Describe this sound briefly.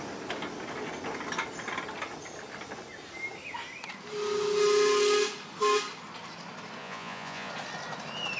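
Steam locomotive whistle on a miniature railway.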